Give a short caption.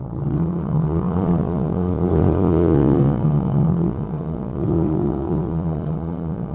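Motorcycle engine running under way, its note rising and falling several times as the bike speeds up and eases off.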